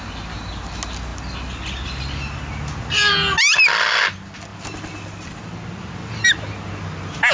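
Alexandrine parakeets calling: two loud, harsh squawks, one about two and a half seconds in and one near the end, with a short call between them.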